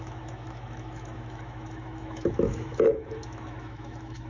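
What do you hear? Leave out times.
Thick red chile sauce pouring and squishing from a glass blender jar into a metal strainer over a low, steady hum.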